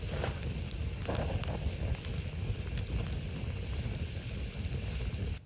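Log campfire burning, a low steady rush of flame with a few sharp crackling pops. The sound drops away abruptly near the end.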